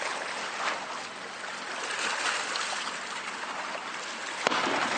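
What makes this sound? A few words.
water splashing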